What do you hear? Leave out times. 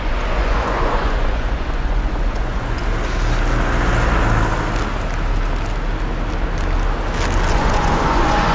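Road traffic on a city street.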